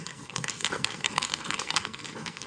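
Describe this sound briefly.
Reusable sticky lint roller (Sticky Buddy) rolled back and forth over hairy fabric.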